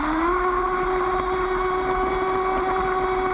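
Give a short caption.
Aquacraft 2030 brushless motor of a rebuilt Miss Gieco 29 RC boat, heard from on board: a loud electric whine over the hiss of water.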